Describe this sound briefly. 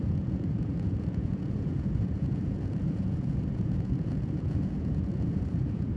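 Steady low rumble of an Airbus A320's jet engines and rushing air, heard inside the passenger cabin in flight.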